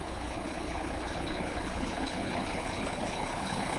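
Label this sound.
truck engine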